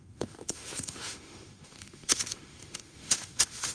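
Handling noise as plastic toy animal figurines are moved by hand over snow and rock: scattered clicks and soft rustles, with a few sharper clicks in the second half.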